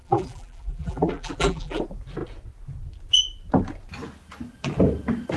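Footsteps and knocks of someone walking across a wooden floor and handling a door, with a short high squeak about halfway through and a louder knock near the end.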